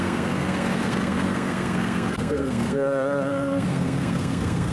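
Motor scooter engine running steadily while riding through traffic, with heavy wind and road rush on the microphone. About three seconds in, a short pitched tone sounds for under a second.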